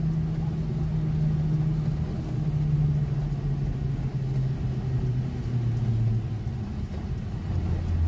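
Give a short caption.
A vehicle's engine and road noise heard from inside the cab while driving.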